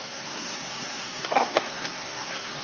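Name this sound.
animal calls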